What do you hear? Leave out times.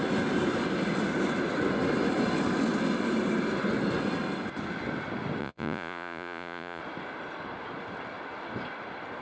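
Passenger train hauled by a VL80T electric locomotive rolling past, its coach wheels making a steady rumble on the rails.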